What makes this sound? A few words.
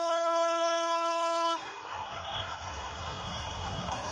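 train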